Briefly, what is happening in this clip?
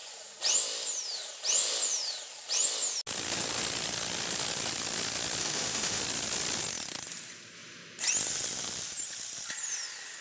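INGCO rotary hammer drill run in short trigger pulses after greasing: five brief whines, each rising as the motor spins up and falling as it coasts down.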